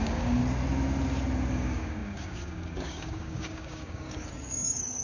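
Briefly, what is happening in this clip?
Mack GU garbage truck's diesel engine running as the truck pulls away.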